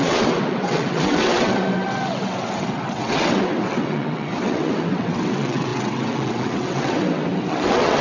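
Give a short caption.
Monster truck engine at high throttle, revving up and down continuously as the truck spins around on the arena floor.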